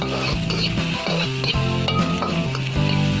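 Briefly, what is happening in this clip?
Fried rice sizzling in a hot wok while a metal spatula stirs and scrapes it, with scattered clicks of the spatula against the pan.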